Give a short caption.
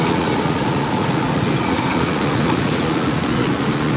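Steady low outdoor background rumble with faint higher tones and a few small clicks.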